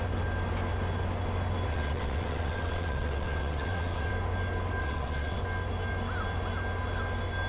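VIA Rail passenger diesel locomotive idling at a station stop: a steady low hum with faint steady whining tones. A short hiss comes near the end.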